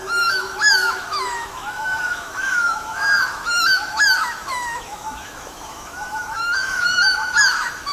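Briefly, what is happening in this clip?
Morning chorus of many birds calling over one another.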